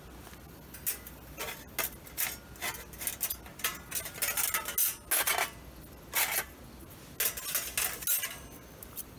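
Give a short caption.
Stainless steel panels of a folding wood stove clinking and clattering as they are slotted together by hand.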